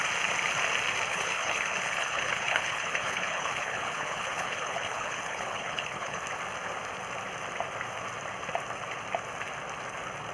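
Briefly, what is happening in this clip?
Ground chili and shallot spice paste frying in hot oil in a wok: a steady sizzling hiss with scattered small pops and crackles, loudest just after the paste goes in and slowly dying down as it is sautéed until fragrant.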